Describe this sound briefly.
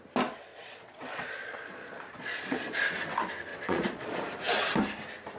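Handling and movement noises in a small room.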